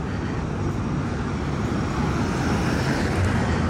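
A car driving past on the street, its engine and tyre noise swelling to a peak about three seconds in, over a steady low rumble of city background.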